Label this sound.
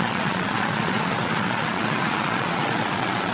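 waterfall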